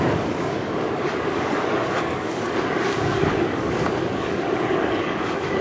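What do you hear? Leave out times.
Boeing 777 Freighter on landing approach with gear down, its GE90 jet engines giving a steady, even roar.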